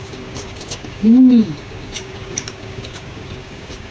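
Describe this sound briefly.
Close-up eating sounds: chewing and small utensil clicks.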